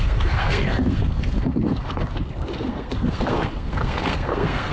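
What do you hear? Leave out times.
Wind buffeting the microphone with a heavy low rumble, over water splashing and slapping irregularly against the hull of a jet ski on a choppy sea.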